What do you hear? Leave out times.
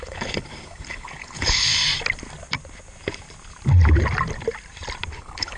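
Scuba diver breathing through a regulator underwater: a short hiss on each inhale.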